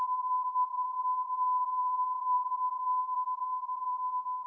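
Broadcast test tone played with SMPTE colour bars: one steady, unbroken sine-wave beep at the standard 1 kHz line-up pitch, fading out and stopping near the end.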